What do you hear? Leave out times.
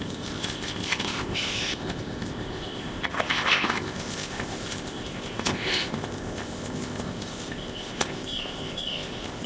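Dry grass, leaves and twigs rustling and crackling in bursts as hands work a demolition charge into place on an artillery shell.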